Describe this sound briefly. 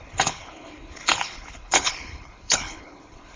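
Dead wood cracking and snapping.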